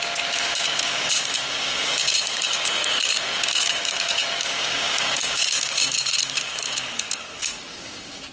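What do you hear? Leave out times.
Ladybug-shaped mini desk vacuum switched on with a click, its small motor running with a steady whirring hiss.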